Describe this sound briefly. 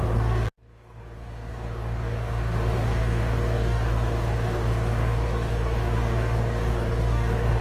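A river boat's engine running steadily with a low, even hum, heard from on board while the boat cruises.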